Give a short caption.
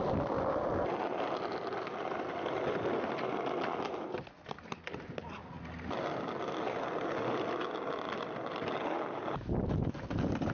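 Skateboard wheels rolling on rough asphalt in a steady rumble, with a few sharp clacks of the board. The sound cuts off abruptly several times.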